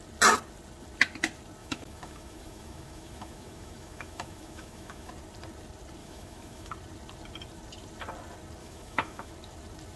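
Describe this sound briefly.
Kitchen handling sounds as sauces are mixed in small ceramic bowls: scattered clicks and knocks of bottles, caps and a spoon against the bowls and stone counter.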